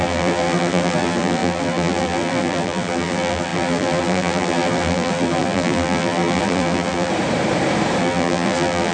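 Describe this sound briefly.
Steady drone of an Airbus A380's engines and rushing air, heard inside the cabin during the descent, with faint steady tones running through it.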